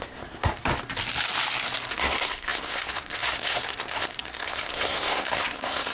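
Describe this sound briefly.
Clear plastic packaging crinkling and rustling as hands handle and unwrap a painting canvas.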